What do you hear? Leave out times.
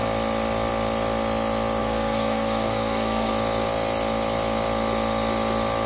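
Airbrush air compressor running, a steady hum with an even hiss of air.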